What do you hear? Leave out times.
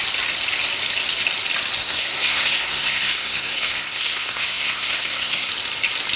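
Pieces of freshly boiled besan gatte deep-frying in hot oil in an aluminium kadhai.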